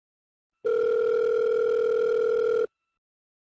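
Telephone ringback tone of an outgoing call: one steady tone about two seconds long, starting about half a second in, then a gap. The call is ringing and not yet answered.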